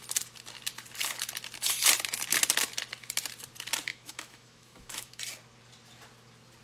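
Foil wrapper of a 2020 Panini Playoff football card pack crinkling and tearing as it is opened and the cards are pulled out. The crinkling stops about five seconds in, leaving a faint steady hum.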